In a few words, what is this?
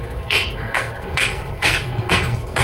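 toy stick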